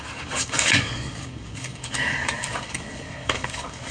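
A few light handling clicks and rustles, with one sharp click about a second in.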